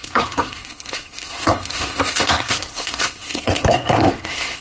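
Thin plastic bag crinkling and rustling as it is peeled off a block of ice in irregular crackles, loudest about four seconds in.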